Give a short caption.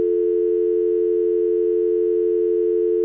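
A steady telephone dial tone: a low two-note hum held unbroken at one pitch.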